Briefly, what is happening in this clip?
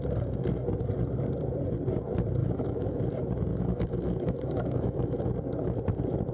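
Bicycle riding on wet tarmac, picked up by a bike-mounted action camera: a steady rumble of tyres and wind.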